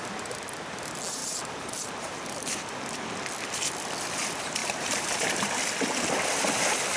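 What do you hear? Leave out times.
Fly reel clicking as a hooked salmon takes line and is reeled in, over the steady rush of a fast river.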